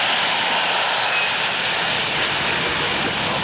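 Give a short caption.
Twin Rolls-Royce Trent 700 turbofan engines of an Airbus A330-300 at take-off thrust: a loud, steady rush of jet noise as the airliner rotates and lifts off.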